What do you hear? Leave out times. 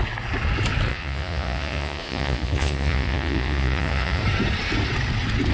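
Mountain bike ridden down a rough trail: wind rumbling on the bike-mounted camera's microphone, with a noisy haze of tyre noise and scattered clicks and rattles from the bike over the ground.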